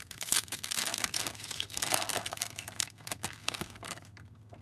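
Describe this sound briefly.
Foil trading-card pack wrapper being torn open and crinkled by hand.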